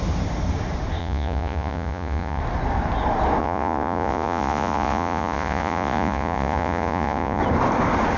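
Road traffic going by, with a steady low rumble and a vehicle passing close about four seconds in and another just before eight seconds.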